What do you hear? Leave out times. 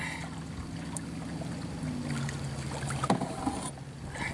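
Canoe being paddled with a double-bladed paddle: the blades dip and splash.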